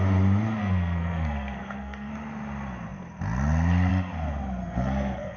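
Mahindra 4x4 jeep's diesel engine revving hard under load as it climbs a steep dirt bank. The revs surge up and fall back in repeated bursts: a big surge about halfway through, then a few short quick blips of the throttle near the end.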